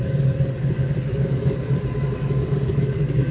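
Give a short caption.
1970 Ford Mustang Mach 1's V8 engine idling steadily.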